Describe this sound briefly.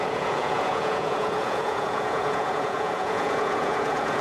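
Manual lathe running steadily at 500 rpm, its headstock gearing giving a steady whine.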